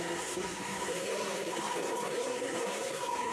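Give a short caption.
Tornado CK14/1 upright vacuum cleaner running over carpet: a steady motor whine over the rush of air.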